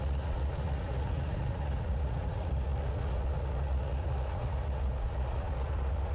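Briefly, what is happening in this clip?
Twin Rolls-Royce Trent 700 turbofans of an Airbus A330-200 at takeoff power as the airliner rolls down the runway: loud.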